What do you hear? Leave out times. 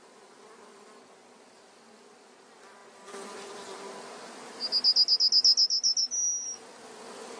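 A singing insect.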